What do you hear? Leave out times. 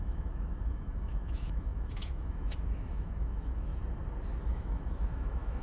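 Steady low rumble inside a car moving slowly over a rough yard road.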